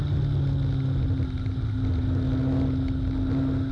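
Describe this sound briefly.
Four-cylinder dirt-track race car engine heard loud from inside the cockpit, running at a steady pitch that climbs slowly as the car gathers speed.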